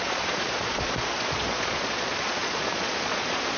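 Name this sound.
rain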